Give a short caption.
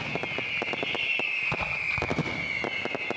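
Fireworks display: a dense barrage of aerial shell bursts and bangs.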